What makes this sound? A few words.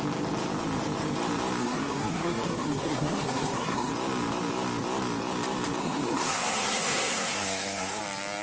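motorcycle engine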